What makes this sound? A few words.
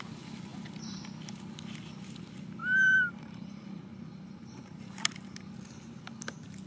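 animal call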